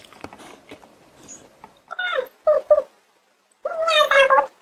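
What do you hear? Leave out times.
A dog vocalizing in pitched, wavering 'talking' calls.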